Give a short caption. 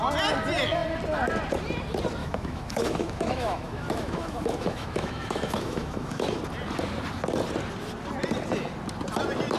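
Soft-tennis play: frequent sharp pops of rackets striking the soft rubber balls and balls bouncing on the court, some from neighbouring courts.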